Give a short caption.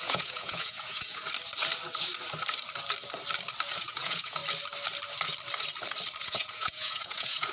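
Wire whisk beating thin martabak batter in a bowl: rapid, continuous clicking and scraping of the wires against the bowl, mixing the batter until smooth.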